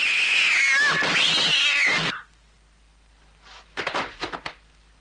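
A loud cat-like yowl, about two seconds long, its pitch rising and falling. It stops abruptly, and a couple of seconds later comes a quick run of sharp hits.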